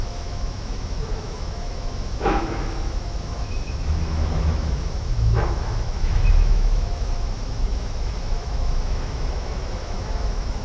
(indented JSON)
{
  "title": "Ascolto il tuo cuore, città, I listen to your heart, city. Several chapters **SCROLL DOWN FOR ALL RECORDINGS** - Terrace August 10th afternoon in the time of COVID19 Soundscape",
  "date": "2020-08-10 14:41:00",
  "description": "\"Terrace August 10th afternoon in the time of COVID19\" Soundscape\nChapter CXXIV of Ascolto il tuo cuore, città. I listen to your heart, city\nMonday, August 10th, 2020. Fixed position on an internal terrace at San Salvario district Turin five months after the first soundwalk (March 10th) during the night of closure by the law of all the public places due to the epidemic of COVID19.\nStart at 2:41 p.m. end at 3:12 p.m. duration of recording 30'49''",
  "latitude": "45.06",
  "longitude": "7.69",
  "altitude": "245",
  "timezone": "Europe/Rome"
}